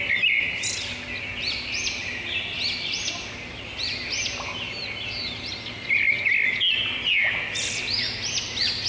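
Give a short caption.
Birds chirping.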